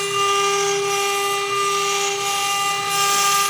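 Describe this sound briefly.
CNC router spindle running with a steady whine while its cutter engraves a brass plate.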